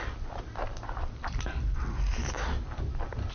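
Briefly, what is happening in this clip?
Close-miked eating: big mouthfuls of fried rice and bites of curried chicken, chewed with many short mouth clicks and smacks over a low background hum.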